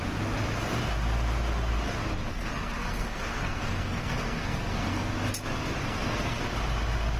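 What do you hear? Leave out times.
Diesel engine of a Hino AK front-engine bus roaring as the bus drives along, heard from inside the front of the cabin, its pitch stepping up and down as it pulls.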